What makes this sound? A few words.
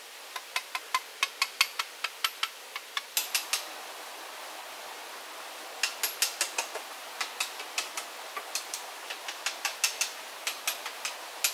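knocking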